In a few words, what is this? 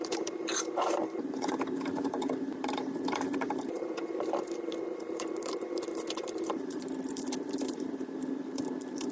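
tweezers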